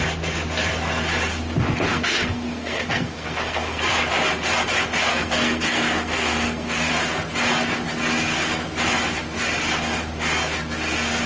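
Abrasive scratch pad scrubbing the inside of a cast iron lathe headstock bore, quick back-and-forth rubbing strokes repeating a few times a second, with one sharper scrape a little under two and a half seconds in.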